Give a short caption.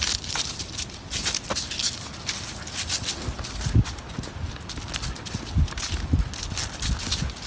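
Footsteps of a person and a dog walking a dirt trail covered in dry fallen leaves.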